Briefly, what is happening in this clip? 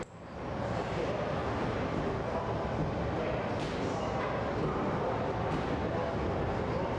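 Busy gym room noise: a steady rumble with indistinct voices in the background.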